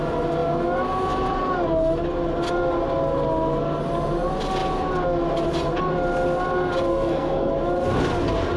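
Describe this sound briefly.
Skid steer running at high throttle while driving a Harley power rake. Its steady pitched whine dips and recovers several times as the rake takes load, with a few scattered clicks and knocks.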